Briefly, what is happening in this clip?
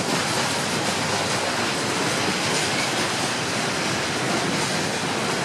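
Freight train of tank wagons rolling past at a steady pace, its wheels making a continuous rumble on the rails with a thin, steady high squeal.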